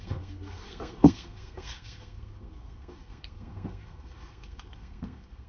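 Hands handling and binding flower stems on a worktable: soft rustles and small clicks, with one sharp knock about a second in.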